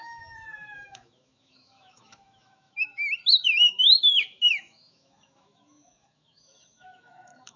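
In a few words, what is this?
magpie-robin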